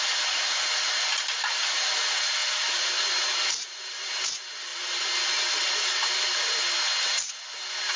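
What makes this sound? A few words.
MIG welder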